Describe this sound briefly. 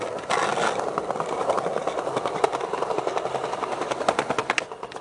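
Skateboard wheels rolling on smooth concrete, with sharp clacks of the board popping and landing several times.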